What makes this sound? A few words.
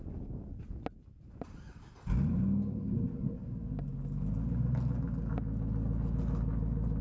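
pickup truck engine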